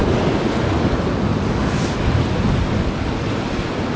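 Sea waves washing against the rocks, with steady wind noise on the microphone.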